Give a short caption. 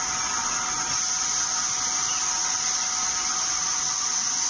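Genitec GAM330 PCB router machine running steadily: a high-pitched whine and hiss with a steady lower hum-tone beneath, unchanging throughout.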